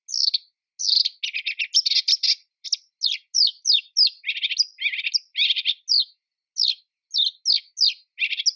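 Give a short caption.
Marsh warbler singing: a long, fast, varied run of rapid chattering and whistled notes.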